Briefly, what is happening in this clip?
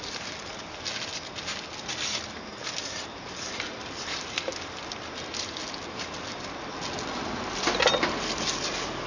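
Irregular clicks, taps and knocks of food being cut and handled at a sundae stall.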